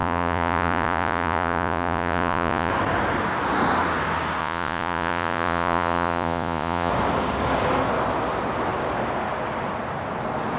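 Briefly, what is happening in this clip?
Heavy road traffic: the steady tyre and diesel engine noise of a truck and trailer driving away.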